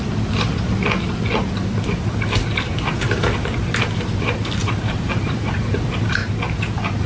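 Close-miked chewing of soft, chewy jackfruit flesh: irregular small wet mouth clicks, over a steady low hum.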